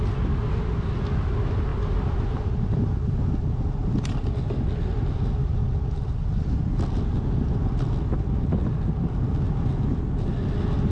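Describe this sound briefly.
Wind buffeting the microphone of a camera on a moving bicycle, with road traffic going by.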